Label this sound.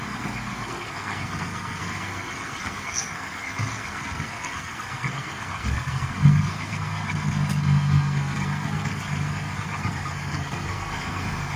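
truck engine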